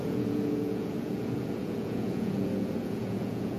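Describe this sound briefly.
Steady background rumble and hum.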